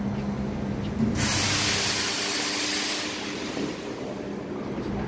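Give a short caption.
Hissing from machinery.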